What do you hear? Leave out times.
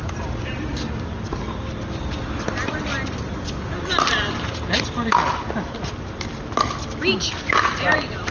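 Pickleball rally.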